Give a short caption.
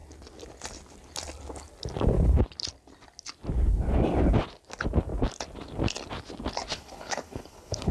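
Close-miked chewing of rice and mutton curry eaten by hand.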